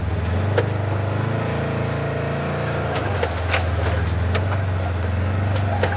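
Off-road vehicle's engine running steadily at low revs, crawling slowly over rocks on feathered throttle, with scattered sharp knocks and clicks of tires and underbody on rock.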